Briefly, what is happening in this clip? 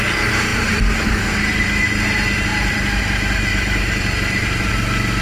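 ATV engine running steadily while the quad is ridden along a rough dirt trail.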